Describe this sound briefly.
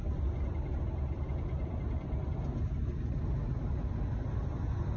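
Steady low drone of a semi-truck's diesel engine and road noise, heard inside the cab at highway speed.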